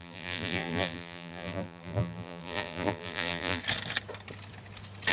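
Snack packaging being handled: plastic wrappers crinkling and rustling in a cardboard snack box, with scattered light clicks and taps.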